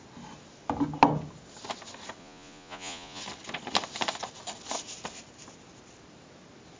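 A sharp knock about a second in, then a few seconds of crisp paper rustling and crinkling as a sheet of paper is handled against a planer knife blade.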